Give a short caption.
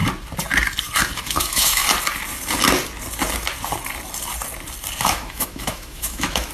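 Chewing mouthfuls of packed white snow ice close to the microphone.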